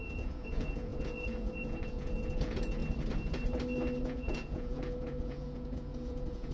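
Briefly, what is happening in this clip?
Port crane machinery running with a steady low hum and rumble as its clamshell grab is lowered and swung.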